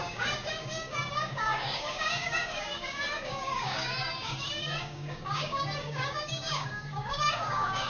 tokyo, akihabara, maid cafe
another recording in the same place - kindergarten brthday continuing - attention to the girls high pitched voices
international city scapes - social ambiences
27 July 2010, 15:06